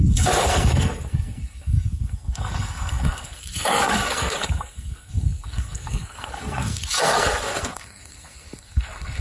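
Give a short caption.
Pond water splashing and sloshing as a man wades waist-deep and churns the water with his hands.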